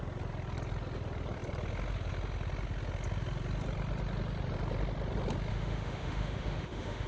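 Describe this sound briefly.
Belarus 825 tractor's diesel engine running steadily under load as it pulls a disc plough through the soil.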